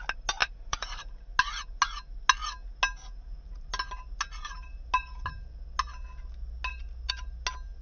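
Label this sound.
cooking utensils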